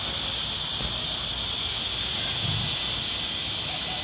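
Steady high-pitched chorus of insects droning without a break.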